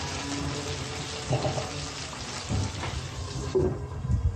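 Chicken pieces sizzling in oil and a little water in a wok set to simmer on low heat. Near the end a glass lid is set on the pan with a clank, and the sizzle then cuts out.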